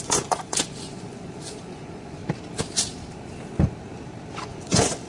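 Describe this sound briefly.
Scattered knocks and clatters of leftover boards and debris being carried down the camper's entry steps and tossed out onto the ground, about seven sharp hits spread irregularly.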